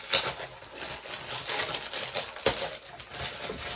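A bag being opened and handled by hand: irregular rustling with scattered light clicks and taps.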